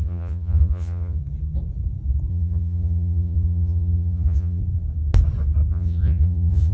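Low rumble of road noise inside a moving Polestar 2 electric car, with faint high squeaks now and then and one sharp click about five and a half seconds in. The squeak comes from the rear end, which viewers suggested could be a dust cover on one of the rear dampers.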